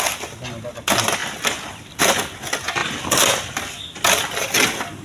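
Gritty scraping of hand tools working through sand and gravel, in regular strokes about once a second.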